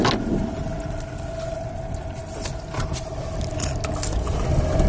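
Boat's outboard motor running steadily, a low rumble with a steady hum. A few short knocks and thuds come over it as a yellowfin tuna is lowered into the open boat.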